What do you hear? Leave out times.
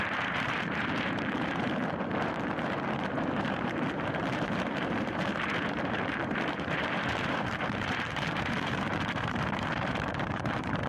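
Strong wind blowing on the camera microphone, a steady rushing noise with no let-up.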